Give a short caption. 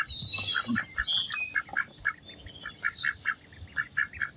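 Indian Runner ducklings peeping in quick high trains of chirps throughout.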